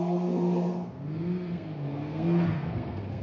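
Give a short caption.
Porsche 911 Dakar's 3.0-litre twin-turbo flat-six revving up and down as the car slides on snow and ice, its pitch rising and falling repeatedly.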